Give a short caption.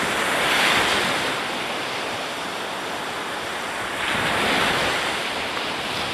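Sea water rushing and splashing past a fast-moving boat's hull, with wind buffeting the microphone.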